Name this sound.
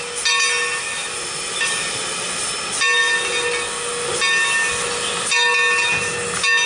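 locomotive bell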